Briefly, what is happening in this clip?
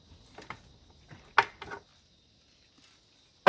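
A car radiator from a Range Rover, partly cut open, being handled and lifted off a folding workbench.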